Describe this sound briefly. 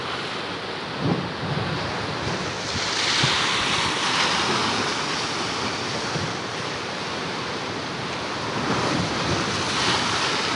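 Rough, irregular high-tide surf breaking against a seawall and rocky shore.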